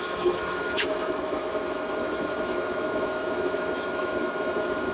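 Vevor Cut 50P plasma cutter's cooling fan running with a steady hum, plus a couple of sharp clicks in the first second while the machine's amperage is being turned up.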